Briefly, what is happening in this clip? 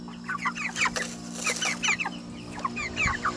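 White chickens in a pen calling: many short, high clucks, several sliding down in pitch, scattered throughout.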